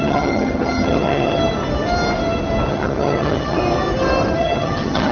Levent metro station, a week of transit, monday morning
What makes the city the city?
Diversity, yes, but as well, repetition. The same ways everyday, the same metro station, every day, once in the mornings, once in the afternoon. Transit through other peoples lives, a brief piercing through the diversity of faces, forms and sounds, bundled in the very same place. In the end, repetition weighs more than diversity.
Büyükdere Cd, Istanbul Province/Istanbul, Turkey, 27 September 2010, ~10:00